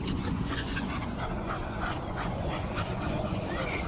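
Dog sniffing at the grass close to the microphone: a run of short, quick sniffs.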